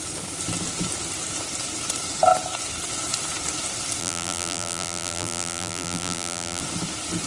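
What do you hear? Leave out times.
Sliced garlic sizzling in hot cooking oil in a nonstick pot.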